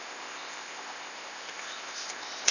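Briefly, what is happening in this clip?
Shallow river running over a stony bed: a steady rush of flowing water, broken now and then by short sharp crackles and splashes.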